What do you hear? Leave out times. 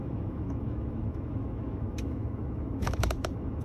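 Steady road and engine rumble heard inside a moving car's cabin, with faint swells now and then as oncoming cars pass.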